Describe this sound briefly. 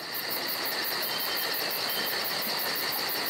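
Steady insect chorus, like crickets chirring at night, with a fast, even high pulsing over constant high tones.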